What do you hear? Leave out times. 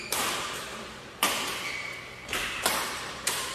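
Badminton rackets striking a shuttlecock in a fast rally.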